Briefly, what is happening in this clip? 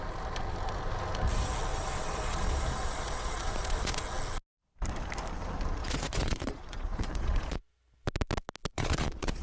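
Wind rushing over the microphone and tyre noise from a road bike being ridden along pavement, steady and low.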